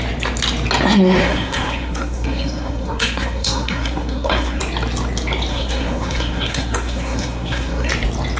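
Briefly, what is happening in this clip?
Close-miked chewing of steak and salad: wet mouth clicks and lip smacks scattered throughout.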